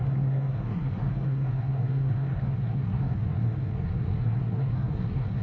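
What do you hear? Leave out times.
Diesel engine of a Volkswagen 17-210 city bus running with a loud, steady low drone, heard from inside the bus cabin.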